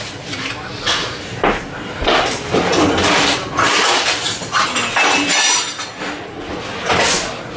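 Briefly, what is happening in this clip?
Kitchen clatter of dishes and cutlery being handled on a counter: many short clinks and knocks at irregular intervals.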